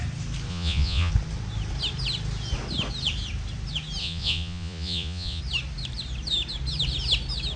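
Young chickens peeping: a steady stream of short, high, falling chirps, several a second, with a few low knocks about half a second in.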